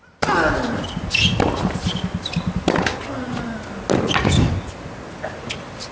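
Tennis rally on a hard court: racket strikes on the ball about every second and a half, with short squeaks of footwork and a low crowd murmur between shots. Silent for the first half second.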